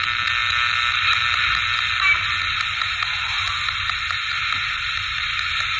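P-SB7 spirit box sweeping rapidly through radio stations: a steady hiss of static through its small speaker, with faint snatches of broadcast tones and light clicks as it jumps between stations.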